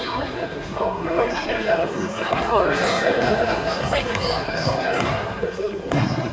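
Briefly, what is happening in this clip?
Basketball bouncing on a hardwood gym floor amid indistinct shouts and chatter from players and spectators, echoing in the large hall.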